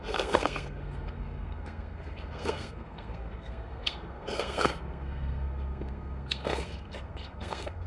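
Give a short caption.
Close-miked eating: chewing and slurping of instant noodles and dragon fruit, heard as a string of short, separate mouth sounds.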